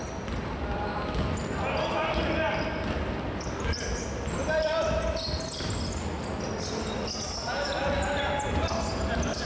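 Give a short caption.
Basketball game on a hardwood court in a large hall: the ball bouncing, shoes squeaking, and players calling out to each other, all echoing around the hall.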